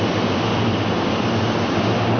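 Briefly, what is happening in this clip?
Steady industrial hum of a large factory floor: machinery and ventilation running, a constant low hum under an even rushing noise that barely changes.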